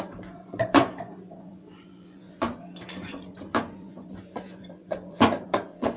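Kitchen handling of stainless steel bowls: a spoon clinking against a steel bowl of dal filling and dough being kneaded in a steel bowl, giving scattered light clinks and knocks over a steady low hum.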